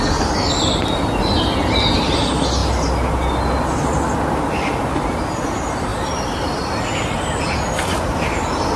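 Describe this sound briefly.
Outdoor ambience.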